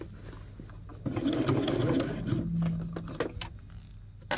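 Domestic sewing machine stitching in a short run that starts about a second in and stops shortly before the end. A sharp click follows near the end.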